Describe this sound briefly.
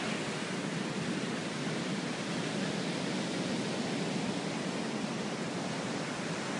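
Sea surf breaking and washing up onto a sandy beach: a steady rush of white water that swells briefly now and then as a wave crashes.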